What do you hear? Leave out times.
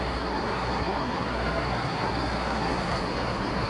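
Idling diesel engines of parked semi trucks: a steady low rumble with an even hum, and a steady high-pitched tone above it.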